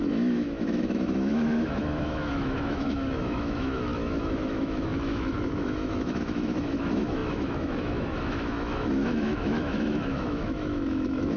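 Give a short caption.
Yamaha YZ250X two-stroke dirt bike engine running under way without a break, its pitch rising and falling again and again as the throttle is worked.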